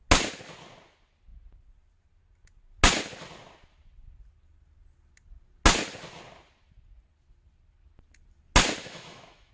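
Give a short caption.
Smith & Wesson M&P 5.7 pistol firing 5.7x28mm rounds one at a time.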